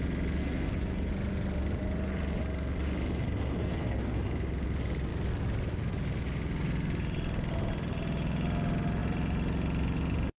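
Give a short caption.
A vehicle engine running steadily and evenly.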